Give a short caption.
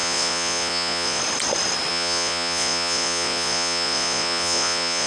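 Forest insects calling steadily: a continuous high buzzing tone with a faster pulsed chirping above it. A few sharp clicks stand out over it.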